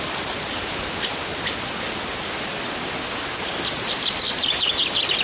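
A songbird singing: a quick run of rapid notes falling in pitch, lasting about two seconds near the end, over a steady outdoor hiss. A few faint high bird notes come near the start.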